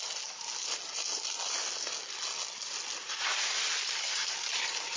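Leaves and twigs rustling and crackling in irregular short bursts, over a steady high hiss.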